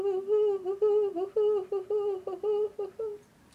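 A woman humming: a held note that breaks into a quick run of short repeated notes at about the same pitch, about three or four a second, then stops shortly before the end.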